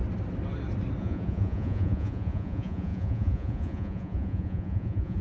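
Steady engine and road rumble heard from inside the cabin of a moving minibus, low and even throughout.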